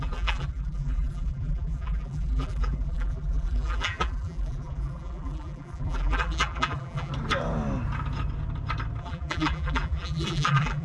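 Irregular metallic clicks, taps and scrapes of a new spin-on oil filter being fumbled by hand against its mount under the car, being fitted hand-tight, over a low steady rumble.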